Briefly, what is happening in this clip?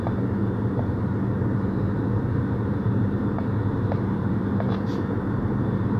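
Toyota HiAce van engine idling steadily, a low even hum heard from down in the driver's footwell, with a few faint clicks.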